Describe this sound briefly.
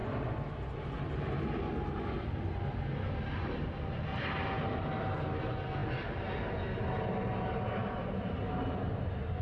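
Twin-engine Boeing 777 jet airliner climbing out on departure at takeoff power.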